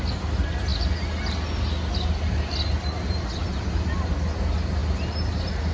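Outdoor background: a steady low rumble with faint short high chirps from small birds scattered through it.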